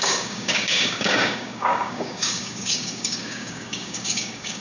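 Clinks and knocks of a champagne bottle and glassware being handled on a countertop: a few sharp taps in the first two seconds, then a brief hiss about halfway through.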